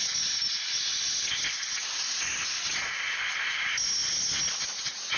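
Compressed-air blow gun hissing as it blows out a brake caliper assembly. There is a faint whistle that comes and goes.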